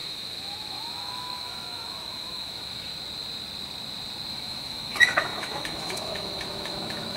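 Night insects chirring in one steady high-pitched drone. About five seconds in, a sharp double click is followed by a few lighter ticks, and a faint low hum of the approaching train's locomotive comes in.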